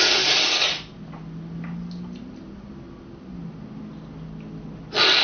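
Two loud, hissing slurps of brewed coffee sucked hard off a cupping spoon: a cupping slurp that is meant to be heard. The first lasts about a second, and a second, shorter one comes about five seconds in.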